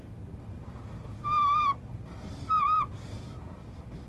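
Dry-erase marker squeaking on a whiteboard as a line is drawn: two short high squeaks, each about half a second long and about a second apart, the second wobbling in pitch.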